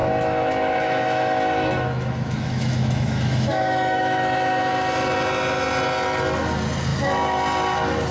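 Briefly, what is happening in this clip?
Grain train's covered hopper cars rolling past close by, wheels clacking over the rail joints.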